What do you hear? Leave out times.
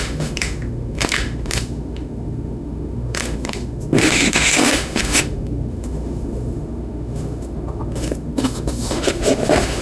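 Amazon shipping box and its packing being opened.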